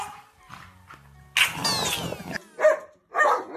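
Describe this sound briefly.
A dog barking in short bursts.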